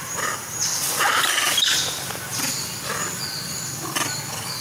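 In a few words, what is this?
monkey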